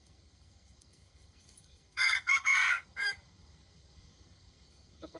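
A rooster crowing once, a short crow broken into a few parts, starting a little over one and a half seconds in and lasting just over a second. A much fainter short call and a few faint high chirps follow near the end.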